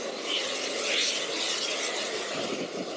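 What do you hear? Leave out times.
Twin-engine military jet's engines running steadily at idle: a steady jet rush with a high turbine whine over it.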